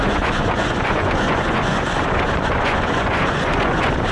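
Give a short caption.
Steady wind buffeting the microphone over the running noise of a passenger train at speed, heard from the side of a moving coach.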